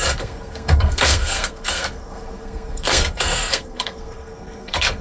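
Metal clicks and knocks as cable lugs are pulled off the corroded terminals of 6-volt lead-acid golf cart batteries: three sharp knocks about two seconds apart.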